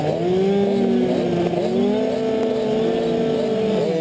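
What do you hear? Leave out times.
Small two-stroke motocross bike racing.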